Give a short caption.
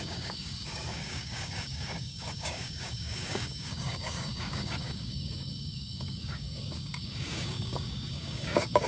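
Insects chirping steadily.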